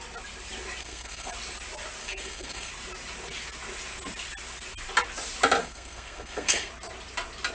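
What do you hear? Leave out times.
Metal spatula stirring and scraping in a wok, with sharp knocks of metal on the pan scattered throughout, over a steady sizzle of bitter gourd sautéing in oil.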